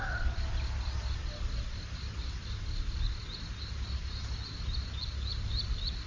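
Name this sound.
animal chirping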